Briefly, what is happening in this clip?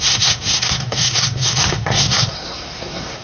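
Whole spice seeds being crushed in a stone mortar with a stone pestle.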